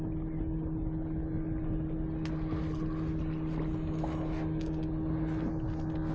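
A boat motor hums steadily over a low rumble, with light scattered clicks and a brief louder knock or splash near the end.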